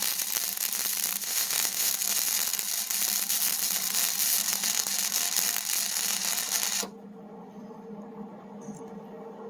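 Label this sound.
welder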